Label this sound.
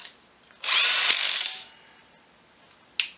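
power driver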